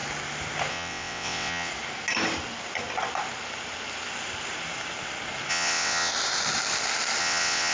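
Seared meatballs and chopped onion sizzling in a frying pan, with a metal spoon clinking and scraping against the pan several times in the first few seconds, the loudest knock a little over two seconds in. The sizzling gets louder about two-thirds of the way through.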